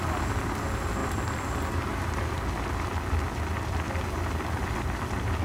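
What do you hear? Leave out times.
Instant ramen boiling in a pot on a gas burner: a steady hiss and bubbling over a constant low burner rumble.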